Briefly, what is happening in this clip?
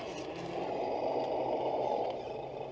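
Electric motors and gearboxes of two RC Land Rover Defender 110 crawler trucks whirring under throttle.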